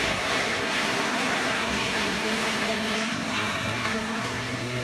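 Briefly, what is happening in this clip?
Horizontal waste paper baler and its feed conveyor running: a steady machine hum with several steady tones.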